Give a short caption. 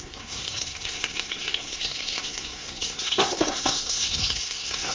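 Steamed baby potatoes sizzling and crackling in hot oil with tempered mustard and cumin seeds in a nonstick pan.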